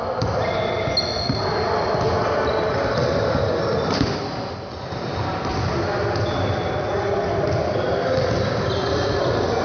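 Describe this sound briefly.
Basketballs bouncing on a hardwood gym floor, with indistinct chatter of many people, echoing through a large indoor hall.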